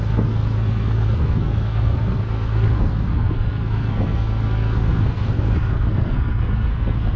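Fishing boat's engine running with a steady low drone, with a few faint knocks over it.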